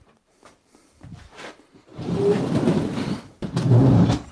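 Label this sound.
furniture scraping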